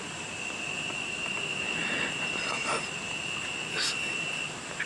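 Steady insect chorus of crickets holding one high, unbroken pitch, with a few short handling clicks and rustles, the loudest about three and a half seconds in.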